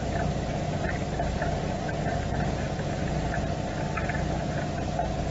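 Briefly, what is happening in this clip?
Underwater recording of Dungeness crabs clambering over a baited container: faint scattered clicks and scratches of shell and claw against hard surfaces over a steady low hum.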